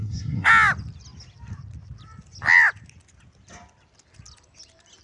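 House crow cawing twice, two loud harsh caws about two seconds apart.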